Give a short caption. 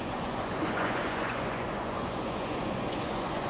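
Steady rush of the fast, muddy Colorado River flowing past the bank, with wind buffeting the microphone.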